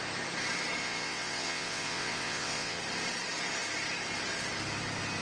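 Diamond wire saw running steadily, a continuous hissing whir as the wire cuts through a bridge pile, over a low hum that grows a little stronger near the end.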